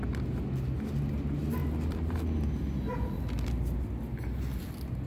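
A motor vehicle passing: a low engine rumble that swells and then fades, with a few faint clicks.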